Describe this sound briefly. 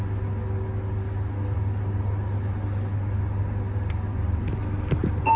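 Fujitec ZEXIA lift car travelling down with a steady low hum and faint steady tones from its drive.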